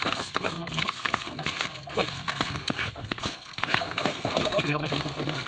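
A stiff brush scrubbing crabs in a metal tray: fast, uneven scraping and clicking of bristles and shells knocking against each other.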